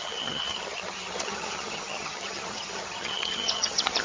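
Flies buzzing steadily around a rotting hippo carcass, with a few short high whistles near the start and again late on.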